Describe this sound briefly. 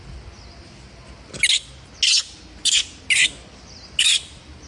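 Newborn macaque crying: a long run of short, shrill, high-pitched squeals, coming in bursts of several calls with short pauses between.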